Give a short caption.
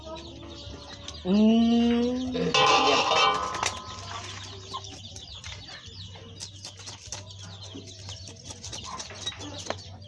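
A knife scrapes scales off a tilapia in many short scratchy strokes.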